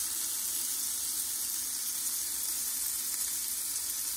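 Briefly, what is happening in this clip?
Diced onion, carrots, celery and minced garlic sizzling steadily in hot oil in a pot.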